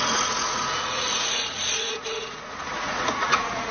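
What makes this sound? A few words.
wood lathe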